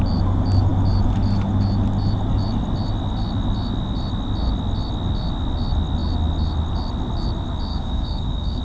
Blvd. Campestre, Lomas del Campestre, León, Gto., Mexico - Crickets and an old Ford truck starting its engine at Cerro Gordo de Leon, Guanajuato. Mexico.
Crickets and an old Ford truck starting its engine at Cerro Gordo de Leon, Guanajuato. Mexico.
I made this recording on April 18th, 2019, at 9:16 p.m.
I used a Tascam DR-05X with its built-in microphones and a Tascam WS-11 windshield.
Original Recording:
Type: Stereo
Grillos y una vieja camioneta Ford arrancando su motor en el Cerro Gordo de León, Guanajuato. México.
Esta grabación la hice el 18 de abril 2019 a las 21:16 horas.
18 April, ~21:00